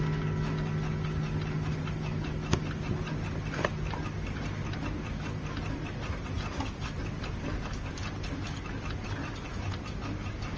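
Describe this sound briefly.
French Boulle mantel clock ticking steadily.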